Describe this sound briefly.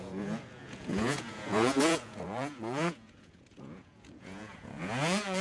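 Dirt bike engines revving in repeated throttle bursts, the pitch rising and falling with each blip.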